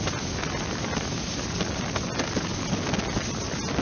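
Hurricane-force wind buffeting the microphone: a loud, unbroken rush with many small sudden gusts.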